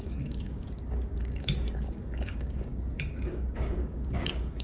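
Close-up chewing of food, with scattered short wet clicks and smacks from the mouth.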